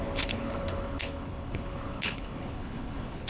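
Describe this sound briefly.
Hard plastic Playmobil figures and toy cannon parts clicking and clattering as they are handled and knocked over: a couple of dozen separate sharp clicks at uneven spacing, some in quick pairs.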